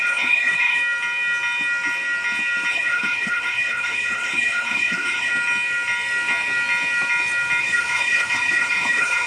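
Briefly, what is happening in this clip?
Level crossing warning bells ringing in a quick, steady repeating pattern while a six-car Auckland AM class electric train pulls in past the crossing.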